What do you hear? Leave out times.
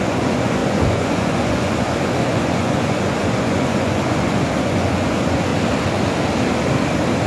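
Muddy floodwater rushing steadily down a concrete-lined wadi channel, a wadi in spate after thunderstorm rain.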